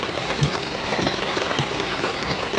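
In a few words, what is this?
rain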